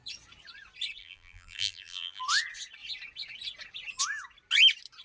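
Cockatiels chirping and whistling: a run of short high chirps with a few rising, sliding whistles, the loudest one near the end.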